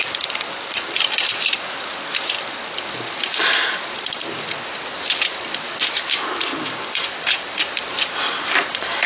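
Plastic Lego bricks clicking and rattling as a small Lego vehicle model is handled and its parts moved by hand: scattered light clicks, with a louder burst of clicks near the end.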